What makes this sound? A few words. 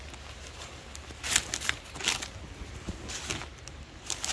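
fabric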